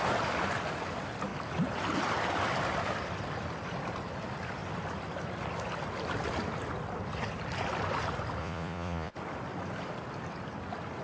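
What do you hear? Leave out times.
Ocean surf.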